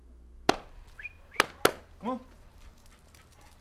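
Three sharp knocks, the loudest sounds, about two-thirds of a second in and then twice in quick succession near two seconds in, with a brief high chirp between them; a man says "come on".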